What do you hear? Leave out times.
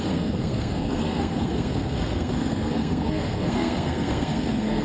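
Husqvarna dirt bike engine ridden under load, revving in repeated rising surges as the throttle is opened and easing off between them.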